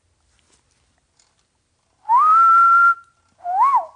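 A person whistles a two-note wolf whistle: the first note glides up and holds for about a second, the second rises and drops away. The breath is audible around each note.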